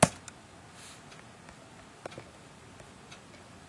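One sharp press of a computer keyboard's Enter key about a quarter second in, followed by a few faint scattered clicks.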